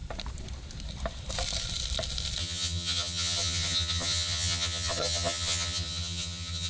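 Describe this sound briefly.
Sliced sausage and onion sizzling in a cast-iron goulash kettle over a fire, frying for the goulash base.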